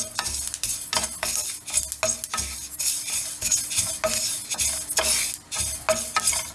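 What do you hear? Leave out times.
Wooden spatula stirring black sesame seeds as they dry-roast in a non-stick pan: a steady scraping rustle of seeds against the pan, broken by irregular sharp ticks and knocks.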